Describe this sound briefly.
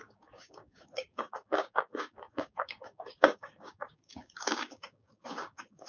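Close-miked eating sounds: repeated crunchy bites and wet chewing of raw vegetables and rice with sambal, in a dense, irregular run of crackling clicks.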